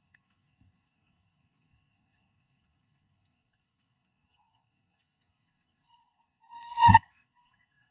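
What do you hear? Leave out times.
Crickets chirring steadily at night.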